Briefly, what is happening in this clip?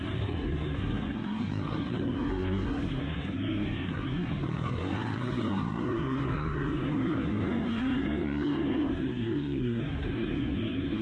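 Husqvarna FC 250 four-stroke single-cylinder motocross bike being ridden hard.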